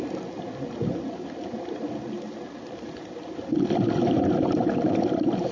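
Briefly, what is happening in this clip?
Scuba regulator breathing underwater.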